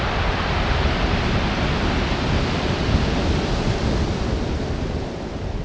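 Surf breaking and washing up a pebble beach: a steady rushing hiss that eases off about four and a half seconds in, with wind buffeting the microphone as a low fluttering rumble.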